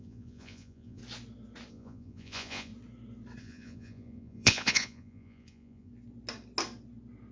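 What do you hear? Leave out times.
Footsteps on a shop floor and a few sharp knocks and clicks over a steady low hum.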